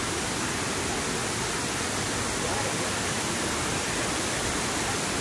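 Waterfall pouring: a steady, loud rush of falling water with no let-up.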